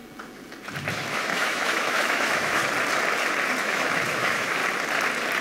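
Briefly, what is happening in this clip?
Audience applause.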